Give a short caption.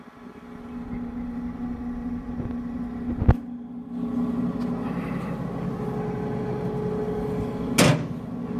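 OMG MB225 double-shaft mixer running, a steady motor and drive hum with a few steady tones.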